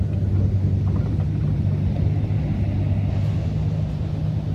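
Excavator's diesel engine running steadily with a low hum, over the wash of surf breaking on the beach.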